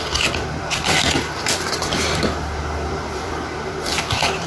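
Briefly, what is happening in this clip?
Trading cards being slid off a stack and flipped by hand: faint scattered rustles and light clicks of card stock.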